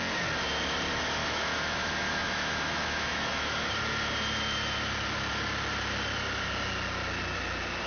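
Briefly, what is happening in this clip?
Honda Varadero's V-twin engine under way through bends, its pitch rising under throttle and dropping back several times, over a steady rush of wind noise.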